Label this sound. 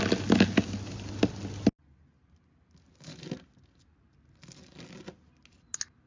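slime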